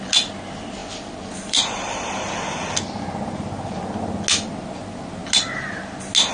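Pocket jet-torch lighter: sharp metallic clicks of the flip lid snapping open and the piezo ignition firing, five clicks in all. Twice, right after a click, the blue jet flame lights and hisses steadily for about two seconds.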